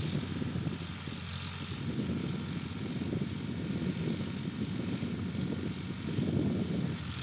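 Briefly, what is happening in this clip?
Eicher 551 tractor's three-cylinder water-cooled diesel engine running steadily under load while pulling a cultivator through soil, growing fainter as the tractor moves away.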